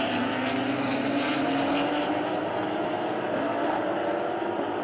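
A pack of sports-prototype and GT race cars running past on the track, several engines sounding at once. The loud, continuous mix of engine notes drifts slowly up and down in pitch.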